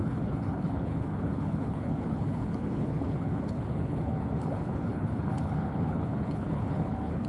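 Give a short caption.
Steady low rumble of distant engines and traffic around a port.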